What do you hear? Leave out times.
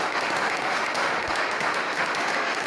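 Audience applauding steadily: a dense, continuous patter of many hands clapping.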